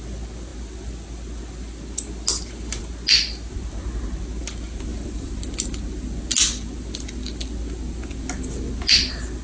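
Plastic LEGO pieces clicking as they are fitted and pressed together: a few sharp separate clicks, the loudest about three seconds in, near the middle and near the end, with faint plastic ticks between.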